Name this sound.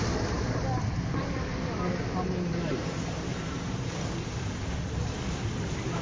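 splash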